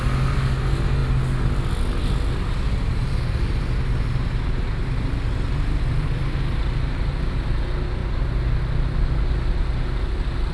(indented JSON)
{
  "title": "Nanbin Rd., Hualien City - Traffic Noise",
  "date": "2013-11-05 13:21:00",
  "description": "Because near the port, Many large trucks traveling through, Binaural recordings, Sony PCM D50+ Soundman OKM II",
  "latitude": "23.97",
  "longitude": "121.61",
  "altitude": "8",
  "timezone": "Asia/Taipei"
}